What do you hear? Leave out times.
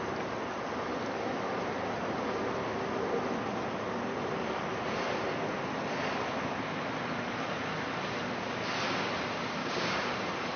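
Wind buffeting the microphone over moving river water.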